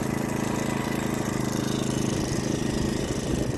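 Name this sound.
motorized bicycle engine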